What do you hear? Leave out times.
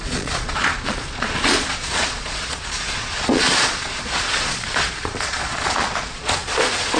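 Plastic bubble wrap and a plastic courier mailer bag crinkling and rustling as a parcel is handled and opened by hand, with irregular crackles.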